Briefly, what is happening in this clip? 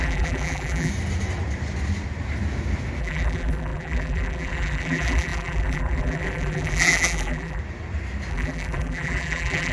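Freight train of covered hopper cars rolling past: a steady low rumble of steel wheels on rail.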